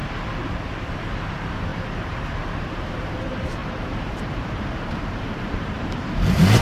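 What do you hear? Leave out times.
Audi A4 B5's 2.4-litre 30-valve V6 breathing through a Remus aftermarket exhaust, heard at the tailpipe: it idles steadily.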